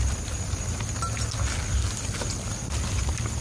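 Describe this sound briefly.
Eating sounds: scattered small clicks and smacks from biting and chewing corn on the cob, over a steady high-pitched drone of insects.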